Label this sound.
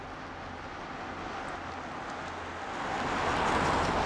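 locomotive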